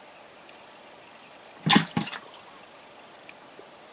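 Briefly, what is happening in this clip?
Steady high-pitched drone of insects over a swamp.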